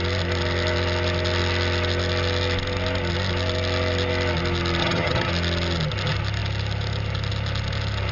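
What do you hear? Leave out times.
Honda RC51's 90-degree V-twin engine running at steady cruising revs on the road, heard over wind rush on the microphone.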